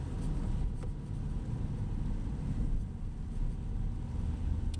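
Cabin sound of a Mini One diesel driving slowly on a wet lane: a steady low rumble of engine and tyres on the wet road, with a couple of faint clicks about a second in and near the end.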